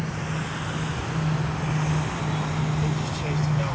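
Outboard-powered boat running slowly into the channel: a steady low engine drone with a faint hiss of noise over it.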